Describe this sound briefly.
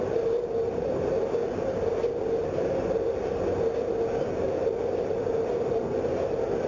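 10-head multihead weigher running with sweets loaded: a steady mechanical hum.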